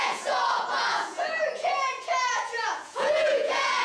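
A group of young boys shouting together, many voices at once, with a short break about three seconds in.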